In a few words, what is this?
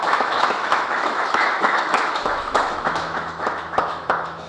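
applause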